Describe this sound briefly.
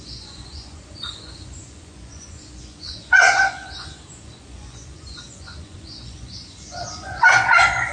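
Short calls from domestic fowl.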